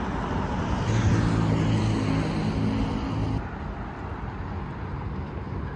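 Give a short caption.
Road traffic: cars passing with a steady rush of tyres and engines.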